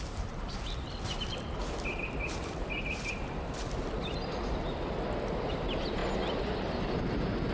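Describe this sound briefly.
Outdoor nature ambience: a steady rush of running water with birds chirping now and then.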